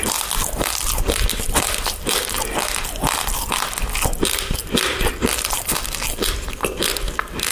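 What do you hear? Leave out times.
Close-miked crunching of raw basmati rice grains being chewed: rapid, dense crunches that barely let up.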